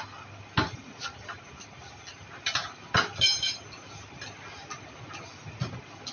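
Steel tyre levers clanking against a steel wheel rim while a truck tyre's bead is pried off the rim for a puncture repair. A few sharp metallic knocks; the loudest comes about three seconds in and rings briefly.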